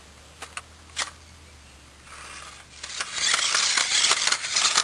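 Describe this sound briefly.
Small electric RC stunt car with wheels on swinging arms scrabbling over gritty concrete: scattered sharp clicks from its plastic wheels and body.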